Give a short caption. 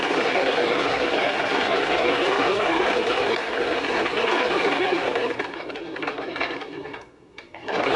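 Electric domestic sewing machine stitching in bursts.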